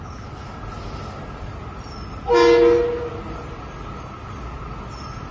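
Short single blast of a Metro-North M8 train horn, a chord of several steady notes lasting about half a second, about two and a half seconds in. Insects chirr steadily underneath.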